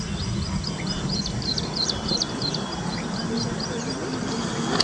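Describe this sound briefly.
Outdoor bird chorus: many small birds chirping in short high notes over a steady background hiss.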